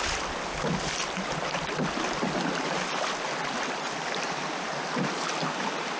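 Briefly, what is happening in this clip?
River water rushing over shallow riffles around a canoe, a steady hiss.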